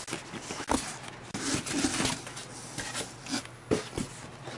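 Cardboard box and foam packing being handled by hand: an irregular run of knocks, scrapes and rustles.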